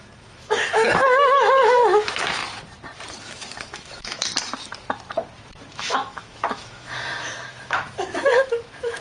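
A kitten tussling with a hand puppet: scuffling, taps and knocks, with two stretches of high, wavering vocal sound, one about half a second in and another near the end.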